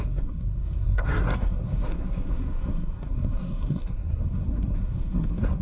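Plow truck's engine running steadily as it drives through slush and mud, with a couple of brief knocks near the start and about a second in.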